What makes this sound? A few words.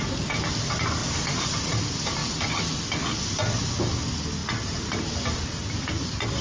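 frying food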